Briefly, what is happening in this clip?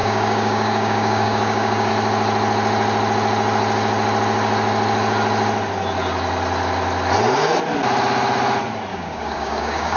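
Big Bud 16V-747 tractor's Detroit Diesel 16V92T, a turbocharged and supercharged 16-cylinder two-stroke diesel, running and revving.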